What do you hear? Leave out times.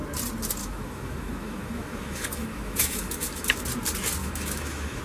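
Scattered light clicks and crinkles of gingerbread pieces being handled and pressed together on an aluminium-foil-covered board.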